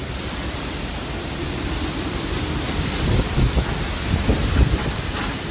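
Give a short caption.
Strong cyclone wind rushing steadily, with gusts buffeting the phone's microphone in low rumbles.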